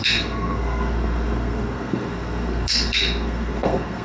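Hand-held dog-training clicker pressed twice, each press a sharp double click-clack: once at the start and again about three seconds in, marking the puppy's correct response for a food reward. A brief softer noise follows just before the end.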